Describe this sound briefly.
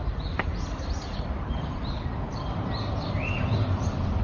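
Many small birds chirping, short high calls in quick succession, over a steady low background rumble.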